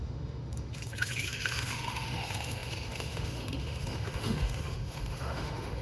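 Turkey broth pouring from a stainless steel bowl into a glass measuring cup, a steady stream starting about half a second in.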